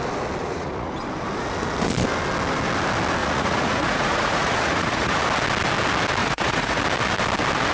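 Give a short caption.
Steady rushing hiss on the audio of a small RC plane's FPV video link.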